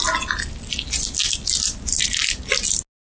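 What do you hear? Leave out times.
Close-miked wet, sticky crackling and clicking from sauce-coated spicy marinated crab and sauce-soaked rice being handled with gloved fingers and stirred with a wooden spoon in a glass bowl, in a quick irregular string of crisp ticks and squelches.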